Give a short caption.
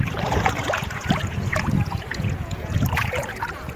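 Shallow seawater sloshing and lapping right at the microphone, with irregular small splashes, over a low rumble of wind buffeting the microphone.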